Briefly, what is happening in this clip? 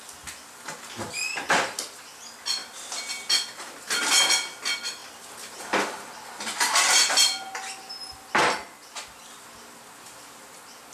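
Plates and cutlery clinking and knocking, in scattered bursts as dishes are handled and set down on a kitchen counter.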